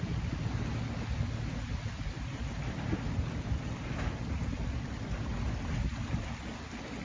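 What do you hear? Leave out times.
Car driving through floodwater: a steady rush and wash of water churned up by the tyres, with a steady low hum underneath.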